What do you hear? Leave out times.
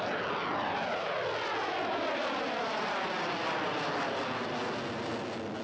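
An F-16 fighter jet's engine noise as it passes low overhead and climbs away, with a whooshing tone that sweeps steadily downward.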